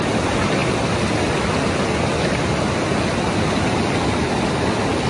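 Steady rushing noise of fast-flowing river water.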